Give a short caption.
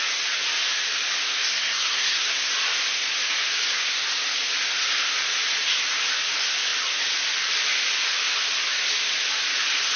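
Shower running: a steady hiss of falling water spray.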